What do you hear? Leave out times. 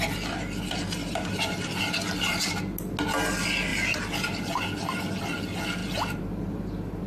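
Metal spoon stirring thick white sauce of flour and milk in a stainless-steel pan, scraping the bottom and sides with frequent light clinks, over a steady low hum.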